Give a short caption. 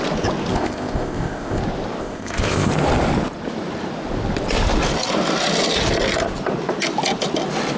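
Shallow stream water splashing and sloshing around a landing net held in the current, over the steady rush of the stream.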